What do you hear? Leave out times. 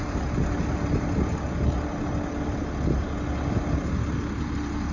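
Engine of a 2003 International 4300 bucket truck running steadily.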